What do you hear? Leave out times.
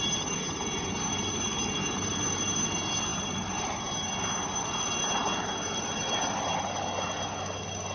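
Single-turbine light helicopter of the HAL Cheetah type: a steady high turbine whine over rotor noise as it lifts off and flies away.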